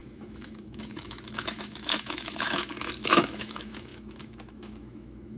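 Foil wrapper of a trading card pack crinkling and tearing as it is opened: a dense crackle lasting about three seconds, starting about a second in.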